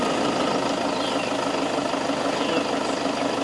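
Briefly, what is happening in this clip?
Safari vehicle's engine idling with a steady hum.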